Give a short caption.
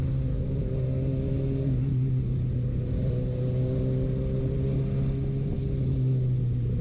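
Kawasaki Ninja ZX-6R's inline-four engine through an Akrapovic exhaust, running steadily while riding, its pitch rising and falling gently with the throttle. Heavy wind rush on the microphone.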